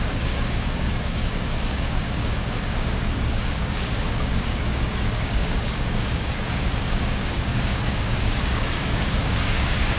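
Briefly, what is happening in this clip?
Steady rain falling on wet pavement, with many individual drops ticking close by and a steady low hum of the city beneath.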